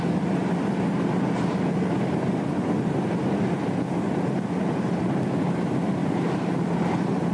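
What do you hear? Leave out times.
Car engine and road noise heard from inside the cabin, a steady drone with a constant low hum.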